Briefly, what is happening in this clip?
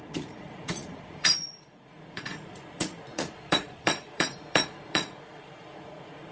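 Hand hammer striking hot steel on an anvil.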